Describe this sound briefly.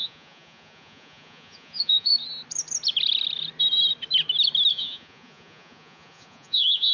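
European robin singing.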